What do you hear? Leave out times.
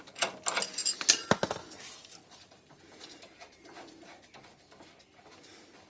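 Hand ratchet clicking in four main bursts as it spins a nut off a suspension ball-joint stud.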